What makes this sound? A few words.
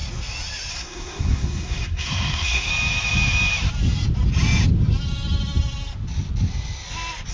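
RC excavator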